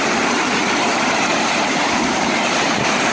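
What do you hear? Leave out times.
Steady rushing of a distant waterfall, slowly building.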